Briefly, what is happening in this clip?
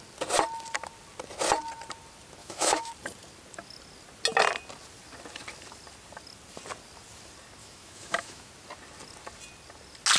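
A large kitchen knife chops through potato on a wooden log board: four sharp knocks with a faint ringing after them, and one more a little later.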